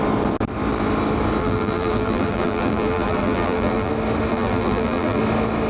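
ATV engine running steadily while riding along a gravel road, with road and wind noise. The sound drops out for a split second about half a second in.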